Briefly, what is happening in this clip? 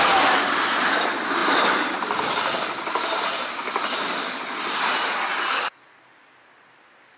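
SBB Re 4/4 II electric locomotive and its passenger coaches passing close at speed: the rush builds to a peak as the locomotive goes by.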